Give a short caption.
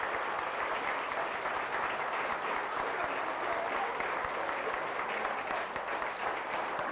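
A roomful of adults and children applauding, a dense and even clapping.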